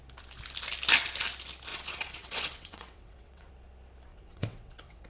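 Plastic foil trading-card pack wrapper crinkling and tearing as a pack is opened by hand, in rustly bursts that are loudest about half a second in and die down after the halfway point; two short taps near the end.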